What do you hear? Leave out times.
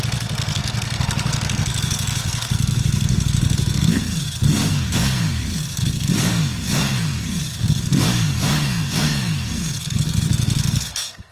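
Ducati Streetfighter V4 Lamborghini's V4 engine idling warm through its stock catalysed, muffled exhaust, with the dry clutch clattering loudly over a quiet, restrictive exhaust note.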